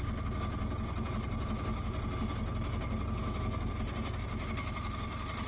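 Camping car's engine idling, a steady fast-pulsing exhaust noise with a thin whine through it. It is the sign of a failing exhaust, which the owner traces to something come loose between the engine and the exhaust.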